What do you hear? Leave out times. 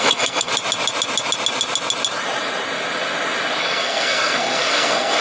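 Blowtorch flame hissing steadily as it heats a seized stud in a rusty Lister vaporiser casting.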